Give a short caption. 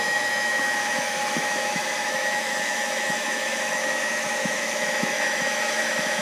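KitchenAid Heavy Duty stand mixer running steadily, its beater creaming butter, sugar and eggs for a pound cake batter. A steady motor whine with a high, even tone, and a few faint knocks.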